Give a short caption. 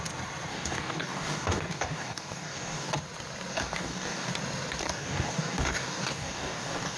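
Hand tools striking earth and rock.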